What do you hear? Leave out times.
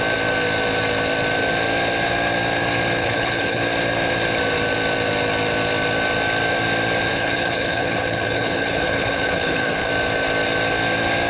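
Engine of a small open-cockpit racing car heard onboard at racing speed.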